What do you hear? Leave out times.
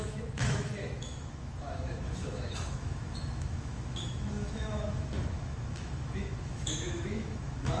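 A man's soft, indistinct vocalizing while he dances, over a steady low room hum. A few sharp knocks come from his sneakers stepping and stomping on a wooden floor.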